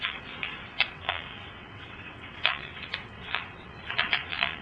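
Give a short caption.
A Rubik's cube being turned by hand, its plastic layers snapping round in irregular clicks.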